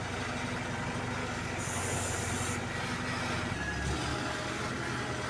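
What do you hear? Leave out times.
The diesel engine of an ACE 14XW hydra crane runs steadily, heard from inside the operator's cab.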